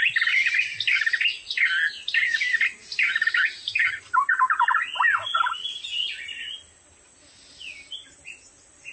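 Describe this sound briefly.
White-rumped shama singing: phrase after phrase of rich, varied whistles and rapid trills.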